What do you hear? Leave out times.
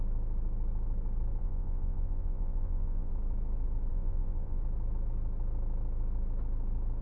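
A vehicle's engine idling in stopped traffic, heard from inside the cab as a steady low hum.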